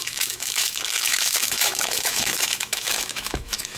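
Plastic-foil trading card pack wrapper crinkling as it is handled and opened, in irregular rustles that fade toward the end.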